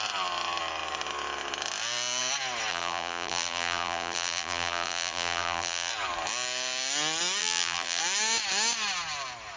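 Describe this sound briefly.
27cc two-stroke gas engine of a large-scale radio-controlled truck revving up and down over and over, its pitch rising and falling with the throttle and dropping back briefly a couple of times.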